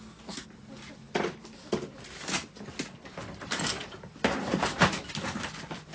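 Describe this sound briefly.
Irregular clatter and knocks of wire dog crates being handled as a person moves about among them.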